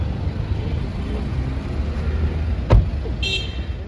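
A car door slamming shut about three seconds in, the loudest sound, over a steady low rumble of street traffic. Just after it comes a brief high-pitched toot.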